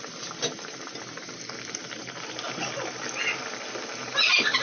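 Food deep-frying in a metal kadai of hot oil, a steady sizzle. A metal skimmer stirs through the oil, with a clink about half a second in and a louder clatter against the pan near the end.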